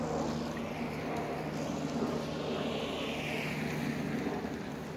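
Steady engine drone from a distant motor vehicle, with a whooshing sweep that falls in pitch about three seconds in.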